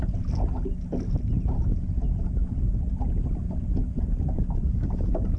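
Wind buffeting the microphone in a loud, low rumble over the steady hum of a boat motor, with scattered small knocks and clicks.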